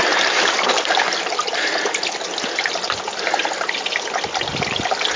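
Water trickling and dripping down a rock gully, with a few sharp clicks about half a second in. The hiss drops away abruptly near the end.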